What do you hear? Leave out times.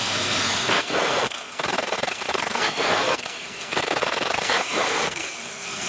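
Fiber laser cutter's assist-gas jet hissing through the cutting nozzle as it cuts a fine pattern in thin sheet metal.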